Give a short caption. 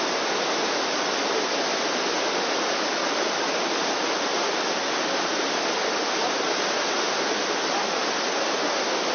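Waterfall pouring onto rocks: a steady rush of falling water.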